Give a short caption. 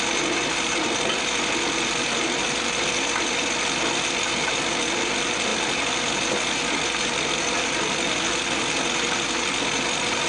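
Metal lathe running steadily while a twist drill in the tailstock chuck bores into a tough metal spacer blank spinning in the chuck; an even machining noise with a few steady whining tones.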